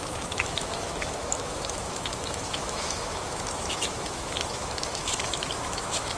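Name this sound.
wood fire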